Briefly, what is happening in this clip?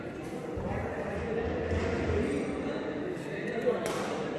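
Badminton rackets striking a shuttlecock: a few sharp cracks.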